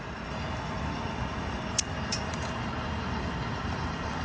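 Steady low background rumble, with a few light clicks about two seconds in from handling a wire and a pair of wire strippers.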